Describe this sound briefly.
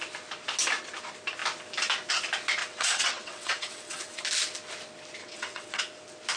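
Folded trekking poles being handled and fitted to a running vest: irregular light clicks, clacks and rustles of pole sections, plastic fittings and cord.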